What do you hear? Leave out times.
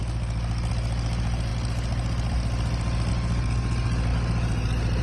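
Farm tractor's diesel engine running steadily with a low rumble while pulling a disc plough through the soil.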